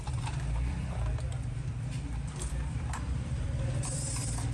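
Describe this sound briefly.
Scattered clicks and light knocks from handling a sewing machine's power cord and plastic casing, over a steady low hum.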